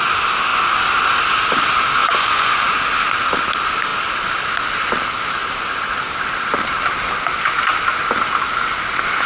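Rain while cycling: a steady hiss with irregular sharp ticks of raindrops striking the camera, a few coming close together near the end.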